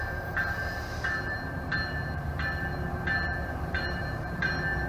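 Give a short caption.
An MBTA commuter rail train approaching, with a low rumble.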